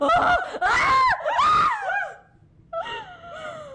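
Two young women screaming and squealing in excitement, several high, sliding cries packed into the first two seconds, then one long falling cry about three seconds in.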